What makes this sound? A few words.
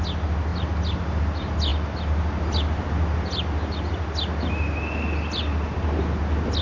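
train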